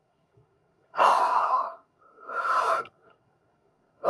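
A woman making two loud breathy gasps, each under a second long, the first about a second in and the second soon after.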